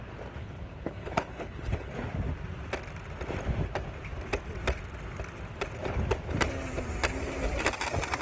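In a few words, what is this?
scooter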